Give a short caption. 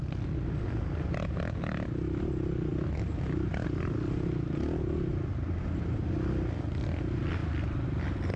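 Race quad (ATV) engine running hard.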